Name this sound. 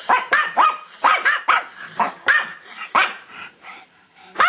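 dog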